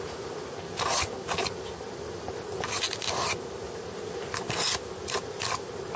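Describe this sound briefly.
Kitten biting and clawing at thick grey felt: short, crisp scratchy snips at irregular intervals, about a dozen in all.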